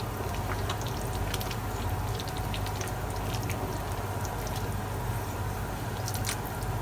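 Pot of noodle soup simmering while a metal ladle stirs through it, liquid sloshing with a few faint clinks of the ladle against the stainless steel pot, one a little louder about six and a half seconds in. A steady low hum runs underneath.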